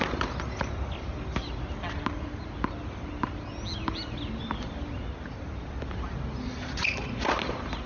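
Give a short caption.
Tennis racket striking the ball on serves.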